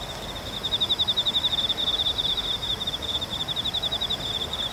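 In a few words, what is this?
cricket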